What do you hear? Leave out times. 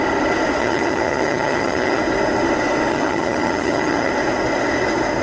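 Propane torch burning with a steady, even hiss while its flame heats a small steel part held in needle-nose pliers.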